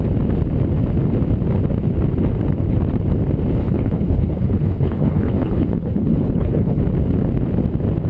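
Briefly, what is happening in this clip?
Steady rush of wind and road noise from a Jeep Rubicon driving at speed on pavement, with heavy wind buffeting the microphone.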